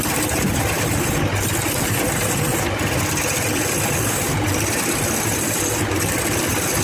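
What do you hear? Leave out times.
Burt wood lathe running steadily while a hand-held turning tool cuts a large spinning blue resin blank, giving a continuous motor hum with the scraping of the cut.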